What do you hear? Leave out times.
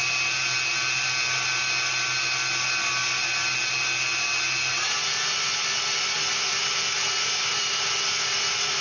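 Cordless drill running steadily as a 10 mm metal twist bit bores into a wooden deck piece.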